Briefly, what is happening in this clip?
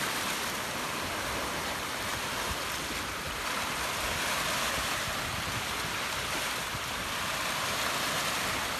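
Sea surf washing over a flat rock shelf at the water's edge.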